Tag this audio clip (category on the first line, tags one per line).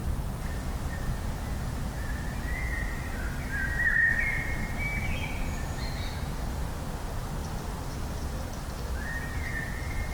Soundscapes > Nature
alice-holt-forest
weather-data
modified-soundscape
field-recording
raspberry-pi
data-to-sound
soundscape
artistic-intervention
Dendrophone
nature
sound-installation
natural-soundscape
phenological-recording